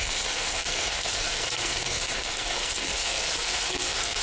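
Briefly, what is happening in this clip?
Drumstick-leaf (moringa) pakora batter deep-frying in hot oil in a kadhai.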